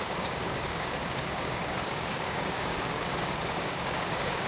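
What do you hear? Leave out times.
Shallow water running over stones and debris: a steady, even hiss of moving water with small splashes throughout.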